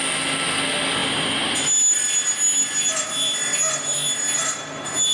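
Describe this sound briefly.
Machinery running on an aluminium extrusion line.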